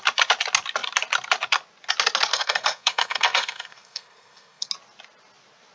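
Fast typing on a computer keyboard: two quick runs of keystrokes with a short break about two seconds in, then a few single clicks a second or so later.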